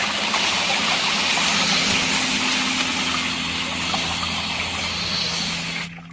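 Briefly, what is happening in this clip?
Garden-hose spray nozzle jetting water onto crushed gem ore in a round wire-mesh sifting screen.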